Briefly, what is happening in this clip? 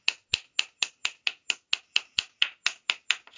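Quick, even tapping.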